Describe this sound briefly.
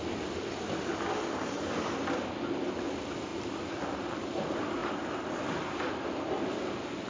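Loaded coal cars of a long freight train rolling steadily past, a continuous rumble of steel wheels on rail with faint clicks now and then.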